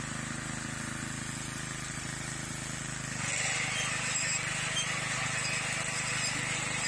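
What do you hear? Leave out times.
Small engine of a walk-behind tiller running steadily as it pulls a mulch-film laying machine over a field bed.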